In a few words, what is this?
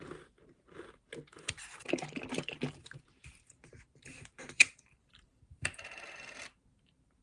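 snack bag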